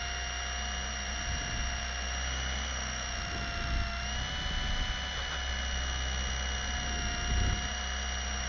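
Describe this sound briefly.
Blade 120 SR micro electric RC helicopter in flight, heard from a camera mounted on it: a steady high motor and rotor whine that dips and rises slightly in pitch now and then, over a low rumble.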